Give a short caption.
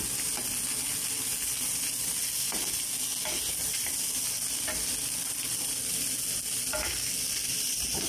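Shrimp in their shells sizzling in a frying pan, a steady hiss, with scattered clicks and scrapes of a spatula stirring them against the pan.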